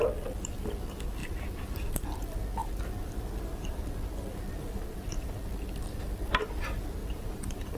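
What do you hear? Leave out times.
Close-miked chewing and biting of a mouthful of meatball soup with noodles and rib meat, with many short wet clicks and smacks scattered throughout.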